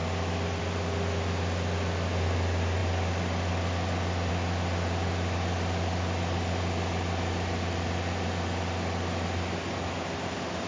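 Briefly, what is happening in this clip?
Steelbro sidelifter lifting a shipping container with its hydraulic crane arms: a steady, deep engine drone with a constant hum, unbroken through the lift.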